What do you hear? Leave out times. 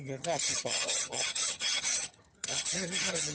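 Steel hand file rasping across a forged steel knife blade in quick, even back-and-forth strokes.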